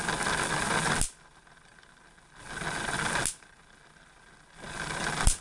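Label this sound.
Wimshurst machine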